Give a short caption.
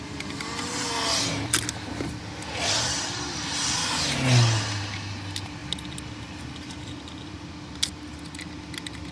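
Small metallic clicks and clinks of a screwdriver and screws as a thin sheet-metal cover is unscrewed and lifted off the back of a car stereo head unit, over a low steady hum.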